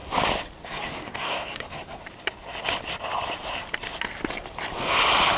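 Close handling noise: clothing rubbing over the camera, with scattered small clicks and scrapes as a fishing rod and jaw jacker are handled over the ice hole. A longer rushing rub comes about four and a half seconds in.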